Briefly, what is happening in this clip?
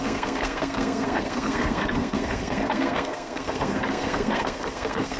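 Mountain bike riding down a technical dirt descent: tyres rolling and crunching over loose stones, the bike rattling, and wind rumbling on the microphone.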